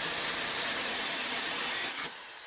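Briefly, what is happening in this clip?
Corded electric drill running at speed with an eighth-inch bit, boring a hole through a car's side skirt.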